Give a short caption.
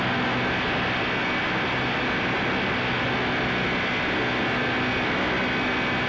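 Electric motor and propeller of a ParkZone Super Cub LP radio-controlled plane running steadily in flight, heard loud and close from a camera mounted on the plane.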